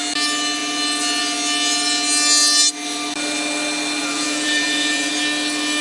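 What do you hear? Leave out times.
A wood shaper (spindle moulder) running with a steady hum while a board is fed past its spinning cutter head, milling a groove-and-ridge joint profile.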